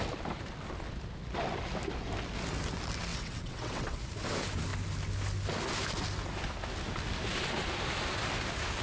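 Plastic bags and cardboard rustling and crinkling in irregular bursts as a dumpster's contents are rummaged through by hand, over a steady low hum.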